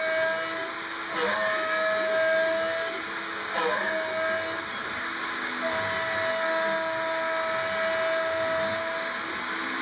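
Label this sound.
CNC mill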